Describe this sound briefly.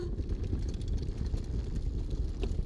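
Mountain bike rolling fast on a dirt trail, with a steady rumble of wind on the camera microphone and tyre noise.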